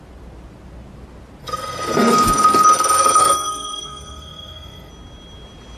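A desk telephone's bell rings once for about two seconds, starting about one and a half seconds in. It stops sharply and the bell's ring dies away over the following couple of seconds.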